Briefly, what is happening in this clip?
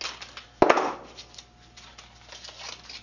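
Rustling and crinkling of a new orange power cord being uncoiled and handled on a workbench, with scattered sharp clicks and knocks.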